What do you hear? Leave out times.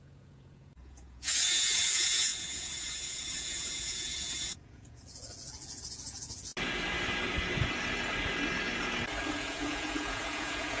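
A motor-driven buffing wheel runs steadily while a threaded steel rod is held against it to clean up the threads.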